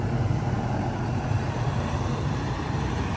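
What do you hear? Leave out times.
Van engine running with a steady low rumble as the van moves along the road.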